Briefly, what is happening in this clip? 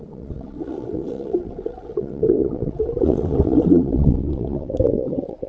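Muffled underwater sound from a submerged camera.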